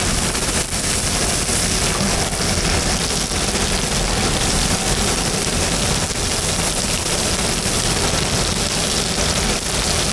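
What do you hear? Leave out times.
Pork belly and aged kimchi sizzling steadily on a hot griddle plate, a dense, even crackling hiss of fat and kimchi juices frying.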